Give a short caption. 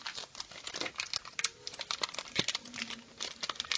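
Thin plastic bag and tape crinkling and tearing as they are peeled by hand off a trading card.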